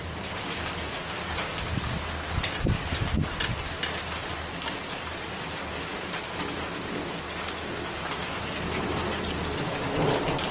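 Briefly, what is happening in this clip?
Steady rain falling and pattering on surfaces.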